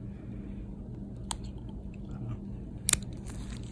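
Toenail nippers crunching through a thick fungal toenail: one sharp snip about one and a half seconds in, and a louder double crack a little after three seconds.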